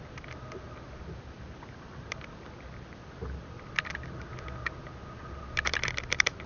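Mostly quiet, broken by light clicks and taps from a fishing hand line and tackle being handled, with a quick run of clicks about five and a half seconds in, the loudest.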